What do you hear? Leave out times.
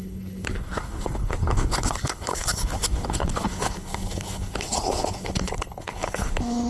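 Handling noise on a GoPro camera: a run of sharp knocks, clicks and rubbing as the camera is moved about and fitted onto a radio-controlled car.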